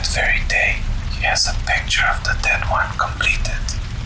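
Whispered speech: a voice whispering a story aloud, over a steady low background rumble.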